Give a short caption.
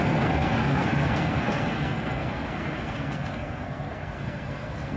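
ChME3 shunting diesel locomotive passing close by: its engine running and wheels rolling and squealing on the rails.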